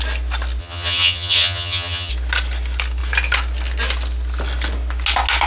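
Plastic parts of a large transforming robot figure clicking and rattling as it is handled and a section is pulled apart. Scattered light clicks, with a louder cluster of sharp clicks near the end.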